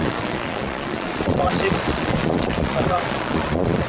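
Surf washing over wet sand with wind rumbling on the microphone; it gets louder and choppier about one and a half seconds in.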